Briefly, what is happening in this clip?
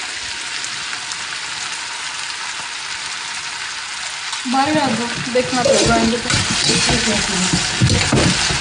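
Diced onion and bell peppers sizzling in a hot oiled metal wok.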